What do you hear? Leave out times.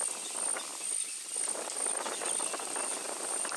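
Outdoor bush ambience: a steady, high-pitched insect drone.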